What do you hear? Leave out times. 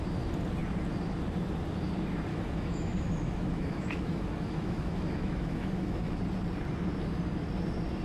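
Steady low rumble of distant city traffic.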